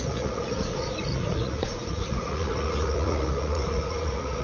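A single sharp shot from an air rifle firing a fishing harpoon, about two seconds in, over steady chirring of insects.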